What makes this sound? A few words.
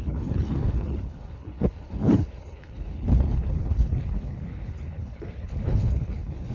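wind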